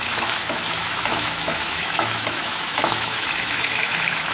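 Garlic cloves, dried red chillies and curry leaves sizzling in hot oil in a non-stick wok: a tempering (tadka) being fried, with the spatula scraping and tapping against the pan several times as it is stirred.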